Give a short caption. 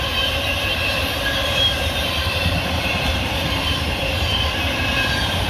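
Union Pacific double-stack intermodal freight train's railcars rolling steadily past: a continuous rumble of steel wheels on the rails, with a faint high-pitched wheel squeal at times.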